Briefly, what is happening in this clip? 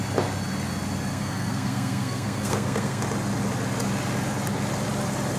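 Electric motors and gear trains of a large Meccano model crawler tractor running with a steady whirring hum.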